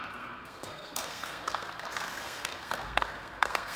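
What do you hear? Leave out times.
Ice hockey stick striking pucks on the ice, sharp clacks repeated many times at an irregular pace, over the hiss of skate blades scraping the ice.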